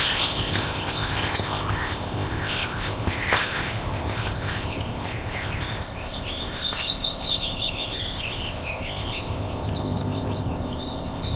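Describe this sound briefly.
A songbird singing.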